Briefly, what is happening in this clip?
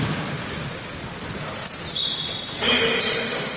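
A basketball being dribbled on an indoor court, the bounces thudding, while sneakers on the floor give many short, high squeaks.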